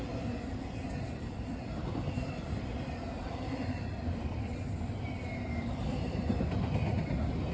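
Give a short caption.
Loaded double-stack intermodal freight cars rolling past close by: a steady heavy rumble and clatter of steel wheels on the rail.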